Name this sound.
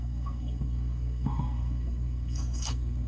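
hum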